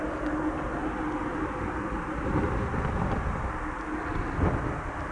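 Airbus A300-600ST Beluga's General Electric CF6-80C2 turbofans at taxi idle, heard from a distance: a steady noise with a faint steady hum underneath.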